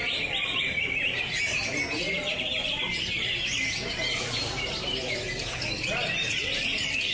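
Many caged greater green leafbirds (cucak hijau) singing at once, a dense, unbroken chatter of fast trills and chirps. People's voices murmur underneath.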